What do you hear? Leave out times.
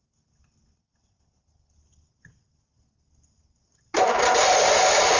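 A few light clicks and knocks.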